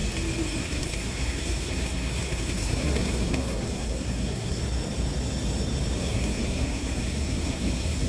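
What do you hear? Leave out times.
Flux-cored arc welding on thin steel plate: a steady, dense crackle and hiss from the arc, over a steady low hum.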